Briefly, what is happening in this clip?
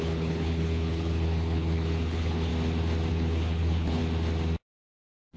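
Cessna 172's piston engine and propeller droning steadily at climb power just after takeoff, heard from inside the cabin.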